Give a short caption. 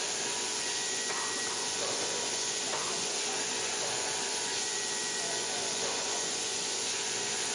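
Quick Jet VL1S micro milling machine rough-milling HRC52 hardened steel with a 4 mm bull-nose end mill at 14,400 rpm. It makes a steady high cutting whine over hiss.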